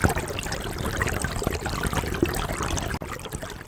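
River water trickling and lapping close to the microphone, with many small irregular splashes, fading out near the end.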